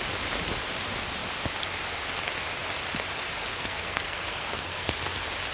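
Steady rain falling, an even hiss with a few faint ticks scattered through it.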